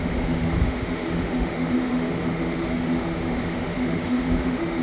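Steady low machine hum holding several fixed pitches, with a couple of soft low bumps, one about a second in and one near the end.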